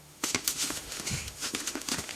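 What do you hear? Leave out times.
Paper and cardboard rustling and crinkling as an art print is pulled out of a cardboard mailer box.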